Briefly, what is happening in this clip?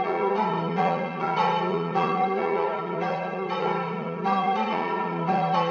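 Several church bells pealing together, their strokes overlapping in a continuous ringing that starts abruptly.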